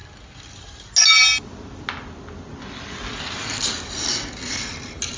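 A glass marble on a plastic toy marble-run track. About a second in it strikes something that gives one bright, ringing clink; a small click follows, then the marble rolls faintly along the rail.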